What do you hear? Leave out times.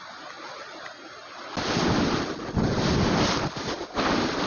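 Sea surf washing against a rocky shore, with wind gusting on the microphone.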